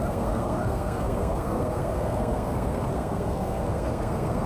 三湖村, Xihu Township - Near the high speed railway
Near the high speed railway, There is a sound from the highway, Police car sound, Dog sounds, High-speed railway train passing through, Bird call, Zoom H2n MS+XY
Xihu Township, 119縣道, 19 September 2017